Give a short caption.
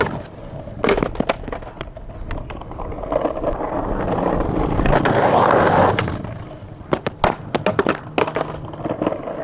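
Skateboard wheels rolling over concrete and brick pavers, the rolling noise swelling and fading several times. Sharp single cracks come between the swells: the tail popping and the board landing.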